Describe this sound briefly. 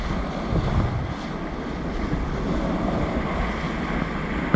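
Whitewater rapids rushing and churning around a kayak, with rumbling wind noise on the microphone, steady throughout.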